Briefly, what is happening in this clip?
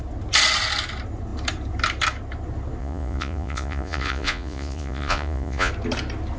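Irregular small clicks and light knocks of diecast metal model cars being handled.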